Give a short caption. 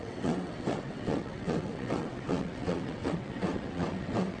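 Hr1 'Ukko-Pekka' steam locomotive chuffing as it pulls its train away, with steam hissing.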